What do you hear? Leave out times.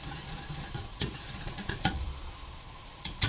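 A whisk stirring a thickening flour-based sauce in a stainless steel pot as it comes to the boil, scraping and clicking against the metal.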